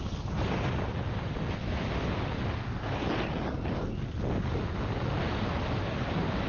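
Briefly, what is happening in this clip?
Wind rushing over an action camera's microphone during a fast ski-slope descent, mixed with recurring scrapes of edges sliding over packed snow.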